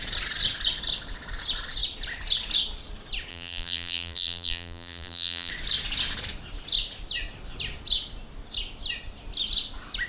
Sound effects > Animals
Subject : Sounds of birds (probably fighting/arguing?) Date YMD : 2025 04 27 15h Location : Gergueil France. Hardware : Zoom H5 stock XY capsule. Weather : Processing : Trimmed and Normalized in Audacity.